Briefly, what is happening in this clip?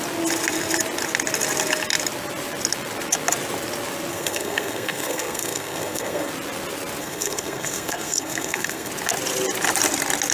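Paintbrush dabbing and scraping zinc-rich primer onto a welded steel car floor pan, with scattered light clicks and taps.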